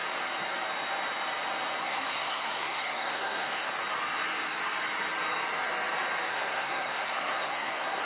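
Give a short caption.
Handheld heat gun running steadily, its fan blowing hot air across wet epoxy table-top resin: a constant rush of air with a faint high whine over it.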